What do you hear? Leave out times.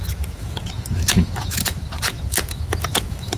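A knife blade carving curls off a split sweet chestnut stick to make a feather stick: a series of sharp, irregular clicks as the edge bites and shaves through the wood.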